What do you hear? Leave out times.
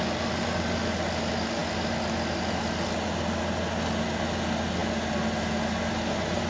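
Rayco RG74 tracked stump grinder's diesel engine running steadily under load as the cutter wheel grinds into a tree stump, throwing wood chips. The engine note dips briefly a few times as the wheel bites into the wood.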